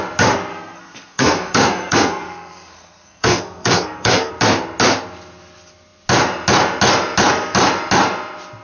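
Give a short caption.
Hammer driving nails into a timber frame.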